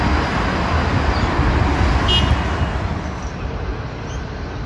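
Low rumble of a tram and road traffic that fades from about three seconds in, with one short high beep a little over two seconds in.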